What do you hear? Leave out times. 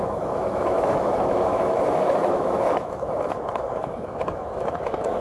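Wheels rolling over concrete pavement.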